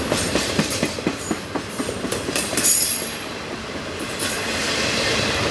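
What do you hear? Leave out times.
Double-stack container cars of a freight train rolling past close by, with a steady wheel-on-rail rumble and clatter. Brief high-pitched wheel squeals come and go several times.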